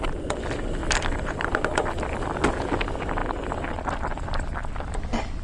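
A pot of clam noodle soup boiling hard on a portable gas stove, bubbling and spattering in a dense run of small crackles over a steady low rumble; the broth has boiled over.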